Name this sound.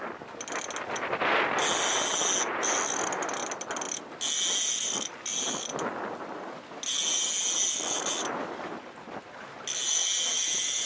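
fishing reel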